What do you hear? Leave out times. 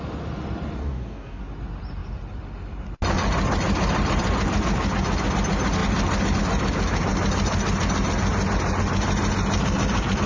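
Ingersoll Rand SD-110D road roller's diesel engine running.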